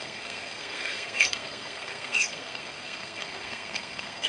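Cabbage, green bean and sausage stir-fry simmering in a wok with a steady hiss, while three short high chirps sound about one and a half seconds in, near the middle, and near the end.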